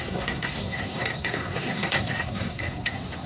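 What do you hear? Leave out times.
Rear wheel and hub speedometer drive of a 1977 Triumph T140V Bonneville spinning with a newly fitted speedometer cable.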